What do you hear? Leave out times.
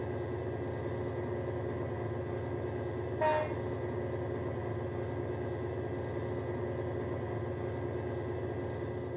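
DCC sound decoder in a Dapol Class 68 model locomotive, playing a Coastal DCC recording of the Class 68's Caterpillar V16 diesel through an EM2 speaker.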